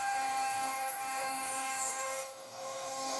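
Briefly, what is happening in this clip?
CNC router spindle running with an end mill milling aluminium: a steady high whine with the rasping noise of the cut over it. The sound shifts abruptly several times as the cut changes.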